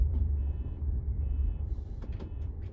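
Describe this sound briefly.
Interior sound of a moving Setra S 416 UL Business coach: a steady low diesel engine and drivetrain rumble with road noise and small rattles from the cabin fittings.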